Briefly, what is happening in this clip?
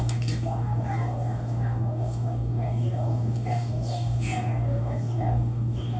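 Eating by hand: chewing and scattered small clicks as rice is picked up with the fingers, over a steady low hum.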